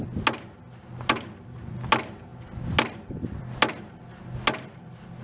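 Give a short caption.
Hand hammer striking the steel running gear of a 1937 Porter 0-4-0T steam locomotive.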